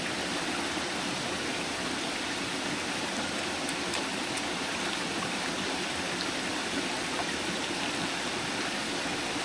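Stream water running steadily, with a sharp click just after four seconds in.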